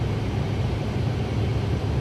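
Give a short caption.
Steady low rumble of a Bombardier CRJ900 jet's cabin during the climb after takeoff: its two rear-mounted turbofan engines and the rush of air past the fuselage, heard from inside the cabin.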